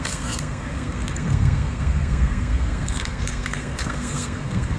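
Scissors snipping through folded origami paper: a short crisp cut about half a second in, then a cluster of sharp snips around three to four seconds in, over a steady low background rumble.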